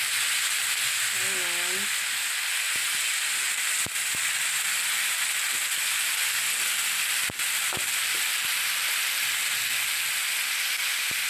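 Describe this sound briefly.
Vegetables and pork sizzling steadily in a hot wok as they are stirred.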